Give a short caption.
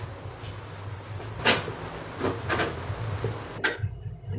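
Kitchen knife cutting boiled beef skin on a plastic cutting board.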